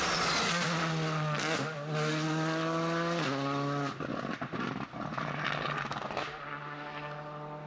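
Škoda Fabia R5 rally car's turbocharged four-cylinder engine pulling hard on a stage, its pitch dropping in steps twice at gear changes. About halfway through, the note breaks into a spell of sharp pops and cracks, then a steady engine note returns near the end.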